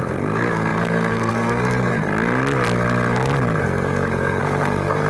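A 50cc pit bike engine revving up and dropping back several times as the throttle is worked through the track's turns and jumps, heard close from the bike itself, with scattered short knocks.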